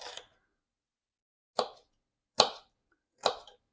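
Kitchen knife cutting a red sweet pepper on a cutting board: a soft scrape at the start, then three sharp knocks of the blade striking the board, a little under a second apart.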